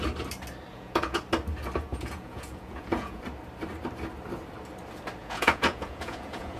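Scattered light clicks and knocks as the aluminium chassis frame of an HP 5328A frequency counter is handled and its side pieces worked loose, over a low steady hum.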